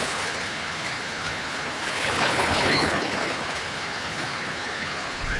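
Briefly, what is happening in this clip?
Surf: a steady rush of waves breaking on a sandy beach.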